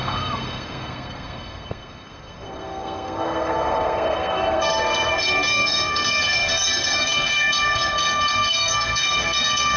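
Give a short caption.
Train horn sounding a series of blasts, some long and one short, over the low rumble of a passing train.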